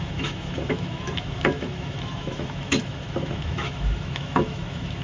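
Sliced onions, fried soft, sizzling in oil in a nonstick wok while a metal spatula stirs them. The spatula makes irregular scrapes and taps against the pan, the loudest about halfway through and near the end.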